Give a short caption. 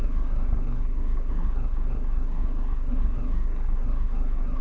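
Diesel engine of a Hino truck idling, heard inside the cab: a steady low drone that holds constant without any change in speed.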